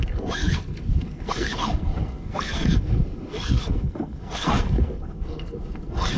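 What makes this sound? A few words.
fishing reel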